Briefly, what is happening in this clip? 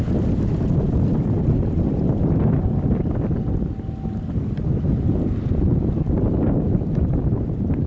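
Outboard motor of a Sea Fox 256 center-console boat running under throttle.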